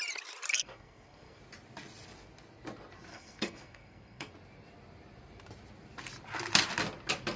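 A toothbrush scrubbing the wet plastic frame of a keyboard in soapy water, a dense scratching that stops abruptly about half a second in. Then scattered light plastic clicks and rattles as loose keycaps and the keyboard frame are handled, with a quick run of clicks near the end.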